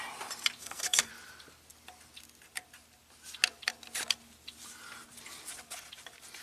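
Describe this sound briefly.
Irregular small clicks, taps and scrapes of a screwdriver and gloved hands working the exhaust camshaft oil control solenoid and its electrical connector loose from a Toyota 2.5 engine.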